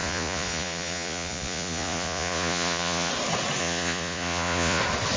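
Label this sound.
wind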